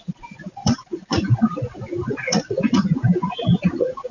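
A few faint computer mouse clicks, about one a second, as the view is clicked through a virtual tour, over near silence.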